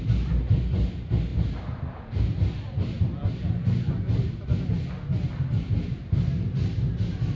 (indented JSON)
{
  "title": "淡水福佑宮, New Taipei City - Walking in the temple",
  "date": "2017-04-16 09:35:00",
  "description": "Walking in the temple, Firecrackers sound, temple fair",
  "latitude": "25.17",
  "longitude": "121.44",
  "altitude": "14",
  "timezone": "Asia/Taipei"
}